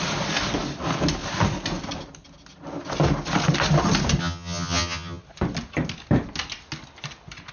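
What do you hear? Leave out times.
A dog clawing and tearing at a cardboard shipping box.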